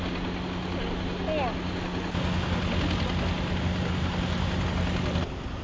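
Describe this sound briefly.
Steady low engine hum of machinery running under a noisy wash of street sound.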